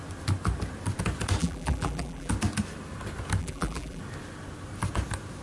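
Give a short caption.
Typing on a laptop keyboard.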